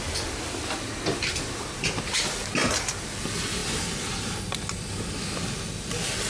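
A steady low hum and hiss, broken by a few short knocks and rustles from the camcorder being handled, most of them between about two and three seconds in and one sharp click near five seconds.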